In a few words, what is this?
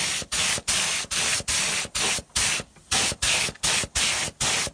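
spray gun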